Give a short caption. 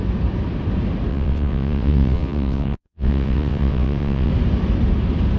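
Steady road and wind noise of a car driving along a highway, heard from inside the car.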